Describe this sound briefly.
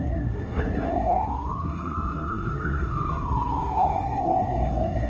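Ambulance siren wailing.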